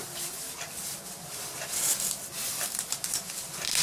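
Soft rustling and small ticks as hands work thread around a fleece-covered foam ball, tying off loops to secure it, with a few light clicks and one sharp, louder click near the end.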